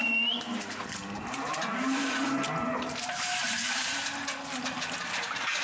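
Holstein dairy cows mooing, several low calls following and overlapping one another over a steady hiss, with a brief high squeal right at the start.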